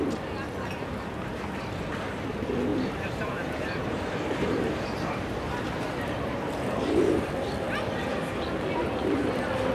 Park Zrinjevac, Zagreb - children, trams, pigeons
children, trams, pigeons in a big park, center of Zagreb